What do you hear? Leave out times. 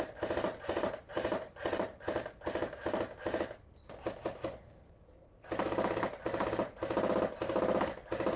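Airsoft rifle firing in five rapid full-auto bursts with a few single shots between the first ones.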